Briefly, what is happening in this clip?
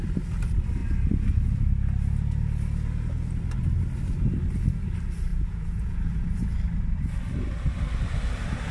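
Off-road 4x4 engine running at low revs, a steady deep rumble as the vehicle crawls over rough ground.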